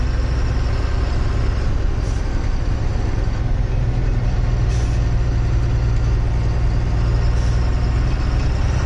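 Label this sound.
truck engine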